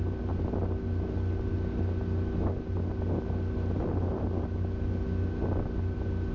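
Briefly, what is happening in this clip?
Tour boat's engine running steadily at cruising speed, with the wake churning and splashing alongside the hull.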